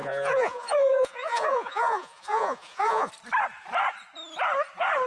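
Bear hounds barking treed at a bear up a tree: a couple of drawn-out bawls with wavering pitch at the start, then short chop barks about two a second.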